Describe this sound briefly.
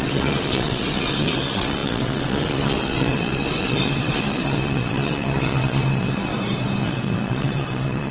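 New York City subway train pulling into the station.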